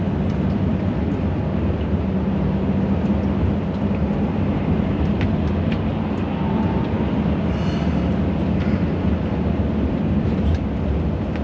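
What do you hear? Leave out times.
Lorry engine and road noise heard inside the cab while cruising at steady speed: a steady low drone with tyre hiss.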